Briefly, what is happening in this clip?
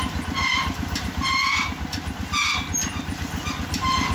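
Engine of a small water-well drilling rig running steadily under load while the bore is drilled.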